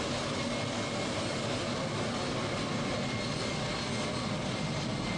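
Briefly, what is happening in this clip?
Boeing 767 twin jet engines whining at low power.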